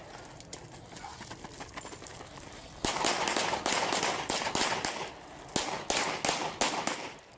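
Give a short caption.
Fast strings of competition pistol shots, with steel targets ringing when they are hit.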